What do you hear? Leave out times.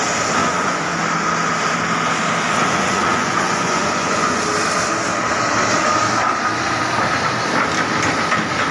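Excavator engine and hydraulics running steadily, with a constant high whine over the engine's low hum and scattered clanks and rattles from the machine's steel parts.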